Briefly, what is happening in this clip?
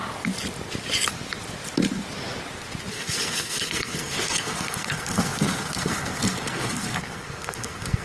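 Wood fire of dry twigs and branches over embers crackling.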